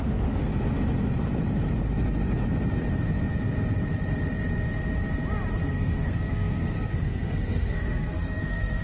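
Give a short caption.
Helicopter in flight heard from inside the cabin: a loud, steady rumble of rotor and engine with a steady high whine over it.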